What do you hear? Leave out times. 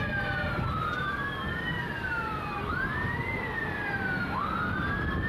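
Wailing sirens of a fire engine and a rescue van responding together.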